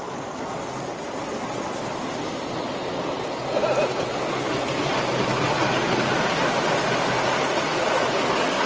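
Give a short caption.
Gauge 1 garden model train rolling along the track, a steady clattering rumble of small wheels on rail.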